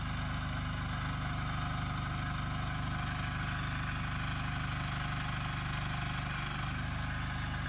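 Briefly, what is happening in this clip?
Shanding SD12 mini excavator's engine running steadily while the machine is driven and its boom worked.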